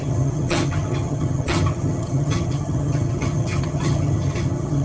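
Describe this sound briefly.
A wire whisk and a small glass bowl clinking against a glass mixing bowl as melted butter is poured and stirred into puto batter.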